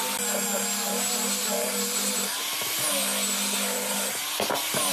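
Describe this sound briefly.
Electric power tool running on wood, its motor pitch wavering as it works.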